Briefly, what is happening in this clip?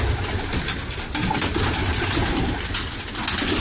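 Racing (homing) pigeons cooing steadily in their loft.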